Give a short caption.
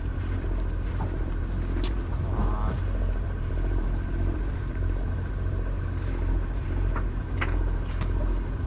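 Party boat's engine running steadily: a low rumble with a faint constant whine above it. A few light clicks are scattered through it.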